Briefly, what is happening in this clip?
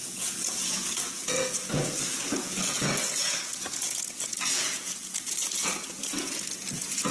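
A cardboard cookie box being opened by hand and a plastic-wrapped tray of cookies pulled out of it, with irregular crinkling and rustling of the plastic wrapper and small knocks of the cardboard.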